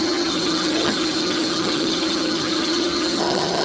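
Ninja Creami ice cream maker running steadily, its spinning paddle grinding a frozen pint of yogurt and berries into a sorbet. Its steady hum shifts slightly about three and a half seconds in.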